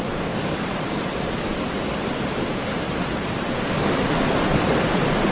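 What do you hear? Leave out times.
Jungle stream rushing steadily over rocks, with a few faint taps of a knife on a wooden cutting board.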